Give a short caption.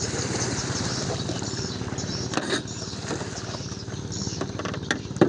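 Small engine on a long wooden drag boat idling steadily.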